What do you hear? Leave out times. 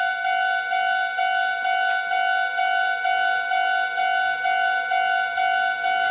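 Japanese level-crossing alarm ringing a steady, rapidly repeating ding.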